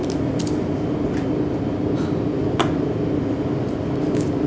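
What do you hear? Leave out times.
Steady low hum of café room tone, with a few faint clicks and soft rubbing of a dish towel on a drinking glass.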